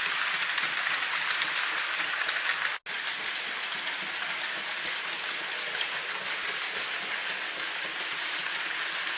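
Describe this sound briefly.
HO scale model trains running on layout track.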